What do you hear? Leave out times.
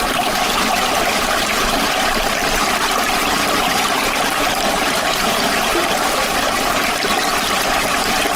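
Water trickling steadily and faintly through a small tabletop fountain of stacked plastic pots into a wash basin.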